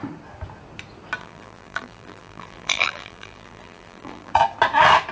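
A plate and a metal spoon clinking and scraping against an aluminium cooking pot of cabbage rolls as the plate that weighed the rolls down is lifted out. There are scattered light clinks, then a louder quick run of clinks near the end.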